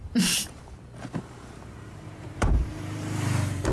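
A car door shut with a solid thump about two and a half seconds in, followed by a low steady hum and a second, softer thump just before the end.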